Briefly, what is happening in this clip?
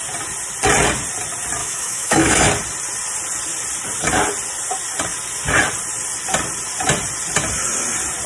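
Kale frying in oil and pork chop drippings in a pan while it is stirred: a steady sizzling hiss with irregular knocks and scrapes of the utensil against the pan.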